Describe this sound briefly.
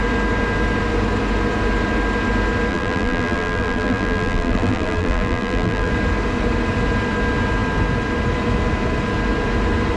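Crane truck's diesel engine running steadily at a constant speed during a lift, with a steady high whine over the low rumble.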